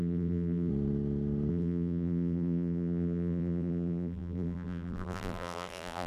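Suzuki GSR 600 inline-four engine pulling steadily through a bend, its pitch rising slowly, then cutting out about three and a half seconds in as the bike goes down. The motorcycle then slides along the asphalt in a loud scrape with clattering knocks.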